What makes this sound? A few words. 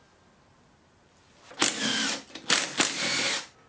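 cordless drill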